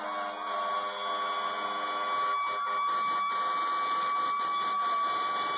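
Fire engine siren holding a steady high whine at one pitch as the fire trucks pass, with a lower droning tone under it that stops about two seconds in.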